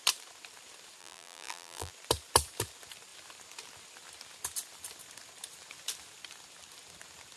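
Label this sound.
bamboo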